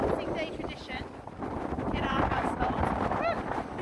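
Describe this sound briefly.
Strong wind buffeting the microphone, a dense, heavy noise with a deep rumble. Voices are heard through it now and then.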